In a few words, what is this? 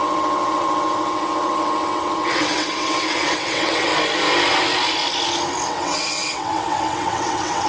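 drill spindle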